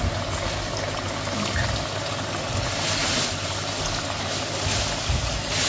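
Boiled macaroni tipped and pushed by hand from a mesh strainer into a pot of masala sauce cooking on a gas stove, over a steady hiss from the pot. Brief louder rustling swells about two and a half seconds in and again near the end.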